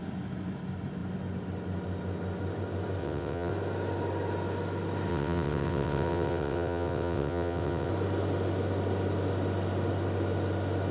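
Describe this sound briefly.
Diesel engines running steadily: a Kubota DC68 68 hp combine harvester working the crop, with a tractor's engine alongside.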